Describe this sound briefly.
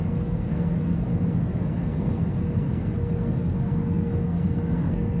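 Airbus A320 cabin noise on final approach and landing: a steady rush of engine and airflow with a continuous hum, unchanged in level as the jet comes down onto the runway.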